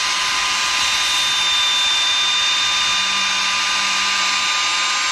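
Corded circular saw running at full speed through a pine board, a steady high motor whine over blade noise.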